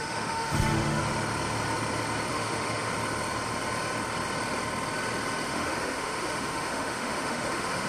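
Outboard motor of a Zodiac inflatable running steadily under way, with a constant whine over the rush of water and wind. A single knock comes about half a second in.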